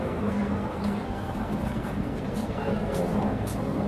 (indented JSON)
{
  "title": "Budapest, Kerepesi út, Hungary - Keleti Railway Station - Interior Acoustics Pt. 02",
  "date": "2013-11-21 22:20:00",
  "description": "A soundwalk inside the Keleti Railway Station highlighting the extraordinary architectural acoustics of this massive structure. This recordings were originally taken while waiting for the Budapest --> Belgrade night connection. Recorded using Zoom H2n field recorder using the Mid-Side microhone formation.",
  "latitude": "47.50",
  "longitude": "19.08",
  "altitude": "109",
  "timezone": "Europe/Budapest"
}